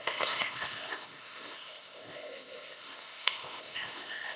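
Onion, tomato and grated coconut sizzling in oil in a stainless steel kadai while a metal spoon stirs them, with a few sharp clinks of spoon on pan: two just after the start and one about three seconds in.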